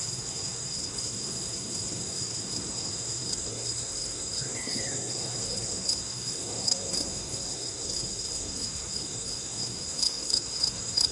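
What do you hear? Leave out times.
Steady chorus of insects in the grass, a high rapid pulsing trill over a steadier high hiss.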